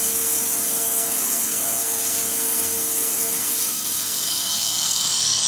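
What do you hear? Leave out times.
Waterjet cutter slicing through a marble slab: a loud, steady hiss from the high-pressure jet.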